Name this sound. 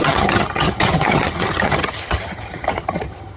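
paper bag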